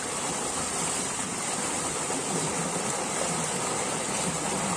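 Steady rush of water flowing and churning through a narrow concrete irrigation channel around people wading in it.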